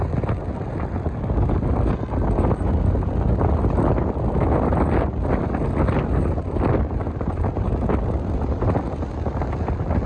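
Wind buffeting the microphone of a moving motor scooter, with the scooter running underneath; the noise rises and falls unevenly throughout.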